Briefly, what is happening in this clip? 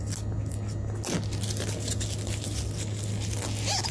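A cardboard phone box being handled and unwrapped: plastic wrap tearing and crinkling, with scattered clicks and scrapes.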